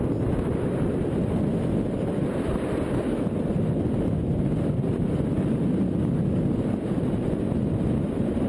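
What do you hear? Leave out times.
Wind buffeting the camera microphone: a loud, steady low rumble with no let-up.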